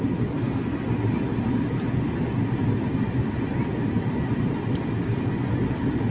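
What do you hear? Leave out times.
Airliner cabin noise on descent: a steady, even rumble of engines and airflow heard from a window seat, with a low hum and no changes.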